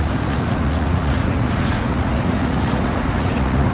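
Steady outdoor background noise: wind on the microphone with a faint low steady hum under it.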